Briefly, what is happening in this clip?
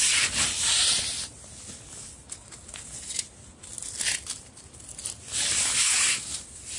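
A small packet torn open and crinkled in a series of rustling bursts.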